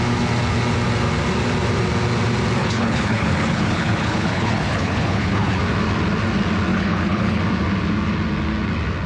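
Motocross bike engine running hard at a fairly steady pitch, with a continuous rushing noise over it.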